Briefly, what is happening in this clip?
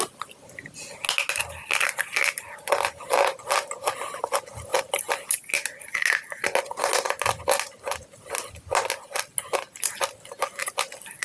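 Slate pencils being bitten and chewed: a dense run of sharp, crisp cracks and crunches, with a couple of short pauses.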